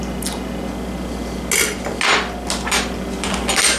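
Metal utensils clinking and scraping against a stainless steel mixing bowl of mashed potatoes. There are about half a dozen short scrapes and knocks, starting a little under two seconds in and coming closer together near the end.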